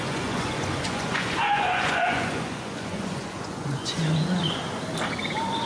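A brief animal call about one and a half seconds in, the loudest sound, over a faint outdoor background, followed near the end by a faint high-pitched sound.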